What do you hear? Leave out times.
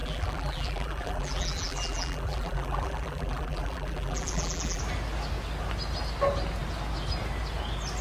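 Steady hiss of falling rain.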